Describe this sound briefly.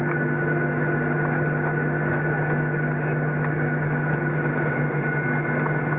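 Cabin noise of a Boeing 737 taxiing after landing, heard inside the cabin over the wing: the jet engines at idle give a steady low hum with a constant thin higher whine above it.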